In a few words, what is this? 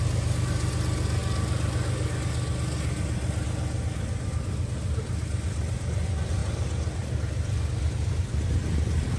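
freight train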